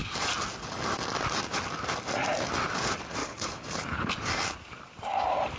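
Hand digging tool scraping and chopping into packed soil and rubble: a busy run of scrapes and sharp knocks that starts suddenly, with a short lower-pitched sound about five seconds in.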